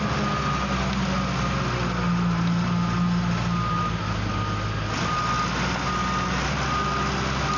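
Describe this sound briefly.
Diesel engine of a Lonking wheel loader running, its pitch rising and falling with the work, while a reversing alarm sounds regular short beeps in several stretches.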